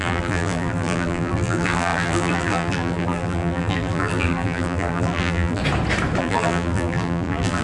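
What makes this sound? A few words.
water splashing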